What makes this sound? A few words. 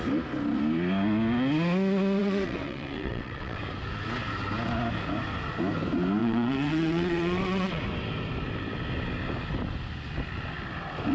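dirt bike engine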